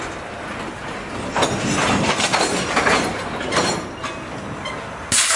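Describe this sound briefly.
Freight train gondola cars rolling slowly past, their wheels and couplings clanking irregularly over the rails.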